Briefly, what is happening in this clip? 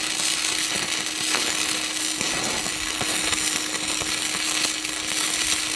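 Stick-welding arc crackling steadily as a 7018 AC electrode burns on a Vevor MIG-200D3 inverter welder in stick (DC) mode, laying a bead on steel plate. A steady hum runs underneath.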